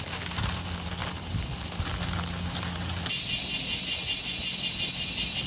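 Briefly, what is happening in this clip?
A steady, shrill chorus of insects calling, heard in several takes joined by abrupt cuts.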